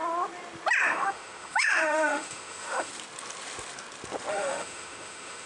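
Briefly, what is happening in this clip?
Newborn puppies whining and crying: a string of short, wavering, pitched cries.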